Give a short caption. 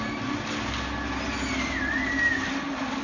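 The machinery of a large mechanical carousel running as it turns: a steady rumble and hum with a thin constant whine.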